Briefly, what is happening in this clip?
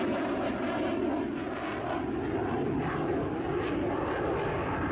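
Eurofighter Typhoon's twin Eurojet EJ200 turbofan engines running loud as the fighter manoeuvres overhead.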